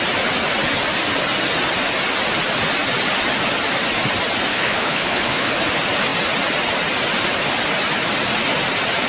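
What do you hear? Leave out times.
Large waterfall pouring into its plunge pool: a steady, unbroken rush of falling water and spray.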